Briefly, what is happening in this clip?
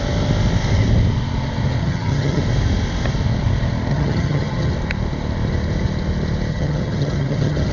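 Honda CRF450RL dual-sport motorcycle's single-cylinder four-stroke engine running under way at a steady cruising pace, its revs rising and easing with the throttle.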